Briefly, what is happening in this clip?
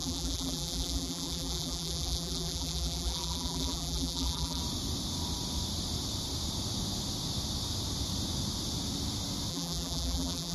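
Steady high-pitched insect drone.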